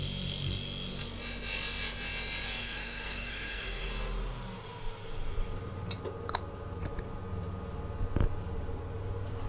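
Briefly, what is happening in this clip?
Wood lathe turning a small piece of wood.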